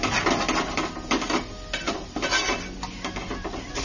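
Steel spoon stirring and scraping a thick onion-coconut masala paste around a metal pot in repeated, uneven strokes, with the paste sizzling as it fries in oil.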